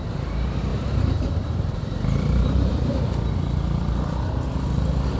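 Motorcycle engine running as the bike rides along a road, with steady road and traffic noise; the rumble grows a little louder about two seconds in.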